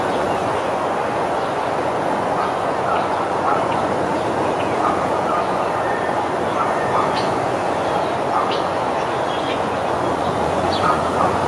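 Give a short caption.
Steady outdoor background rush.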